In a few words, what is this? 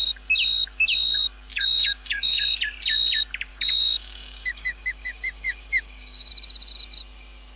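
bird calls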